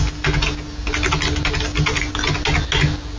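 Computer keyboard being typed on: a quick, irregular run of faint key clicks.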